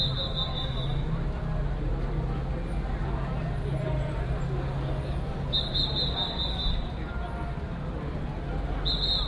Sanmin Rd., Baozhong Township - Baishatun Matsu Pilgrimage Procession
Firecrackers and fireworks, Many people gathered at the intersection, Matsu Pilgrimage Procession
Baozhong Township, Yunlin County, Taiwan